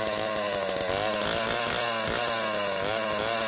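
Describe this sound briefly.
Single-cylinder two-stroke bicycle kit engine revved hard on a standing bike.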